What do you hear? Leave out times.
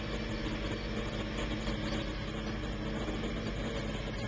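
Porsche 917's air-cooled flat-twelve racing engine idling steadily.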